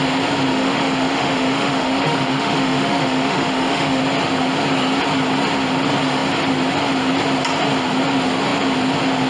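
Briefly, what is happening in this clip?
Bowflex M7 Max Trainer worked hard at a steady pace: a constant whir from its air-resistance fan.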